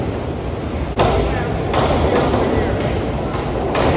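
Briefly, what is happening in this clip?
Diving springboards knocking and rattling several times in an echoing indoor pool hall.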